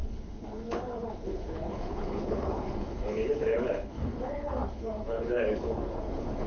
On the World Listening Day of 2012 - 18th july 2012. From a soundwalk in Sollefteå, Sweden. Shopping food at Coop Konsum shop in Sollefteå. WLD